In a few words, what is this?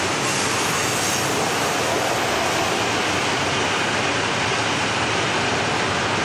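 freight train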